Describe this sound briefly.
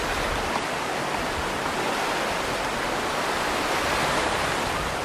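Ocean surf washing onto the beach.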